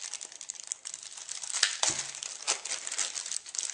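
Clear plastic bag crinkling as a battery is handled and unwrapped from it: a dense, continuous crackle with sharper snaps, the loudest about one and a half seconds in.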